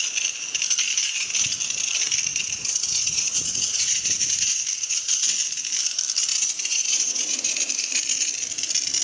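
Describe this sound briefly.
High-pressure water jet spraying onto a window-type air conditioner's metal chassis and coil during cleaning: a steady, loud hiss with occasional low knocks.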